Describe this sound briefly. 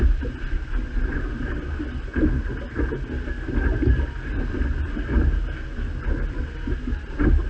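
Water sloshing along the hull of a small sailing boat under way, with a low, fluctuating rumble of wind on the microphone.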